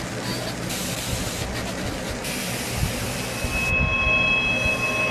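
A steady hiss of noise from the soundtrack of a playing online video. It thins out about three and a half seconds in, when a faint, steady high tone comes in.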